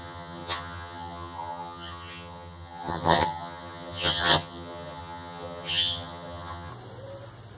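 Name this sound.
bird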